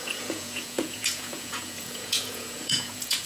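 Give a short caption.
Mealtime table sounds: a spoon clinking on a small bowl and plates, light chewing, and scattered small knocks of tableware. A low steady hum runs underneath.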